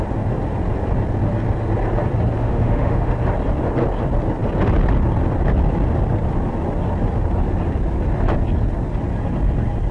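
Steady driving noise inside a car on a rain-soaked road: engine and wet tyre rumble, with a few faint clicks.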